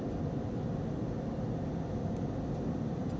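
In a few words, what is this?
rumble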